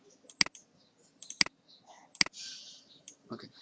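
Computer mouse button clicking a few times, sharp clicks about a second apart, while resizing spreadsheet columns.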